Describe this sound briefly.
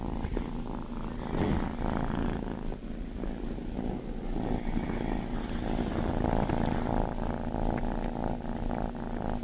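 A kitten purring steadily up close while it is being petted.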